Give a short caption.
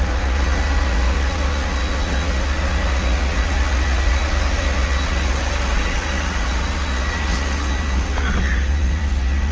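The 3.2-litre straight-six of a 1996 Mercedes-Benz SL320 idling steadily.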